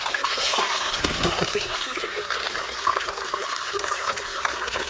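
Small mountain creek running with a steady trickle.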